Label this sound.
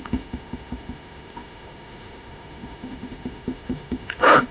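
colour pencil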